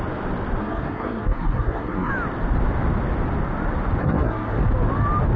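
Wind rushing over the microphone mixed with rough surf breaking on a stony shore, growing louder toward the end; the sea is still churned up, not yet calm.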